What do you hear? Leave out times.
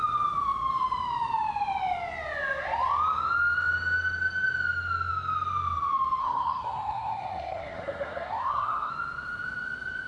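Fire engine siren in wail mode.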